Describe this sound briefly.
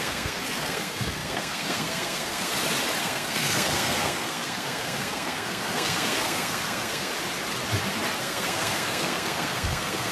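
Small lake waves washing onto a pebble beach.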